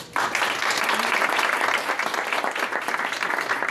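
Audience applauding, a dense clapping of many hands that starts about half a second in.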